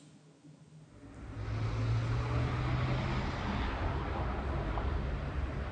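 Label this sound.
traffic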